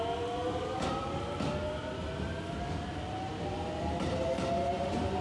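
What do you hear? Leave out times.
JR West 207 series electric train accelerating away: the Mitsubishi power-transistor VVVF inverter and traction motors give several whines rising steadily in pitch.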